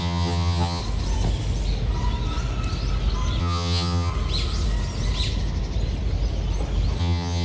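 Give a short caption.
Outdoor ambience.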